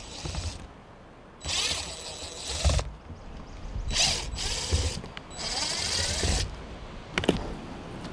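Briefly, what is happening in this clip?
Metal putty knife scraping and prying at old roof sealant around an RV roof vent's metal flange: a long run of small scrapes and sharp clicks.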